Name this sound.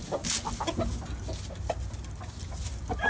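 rooster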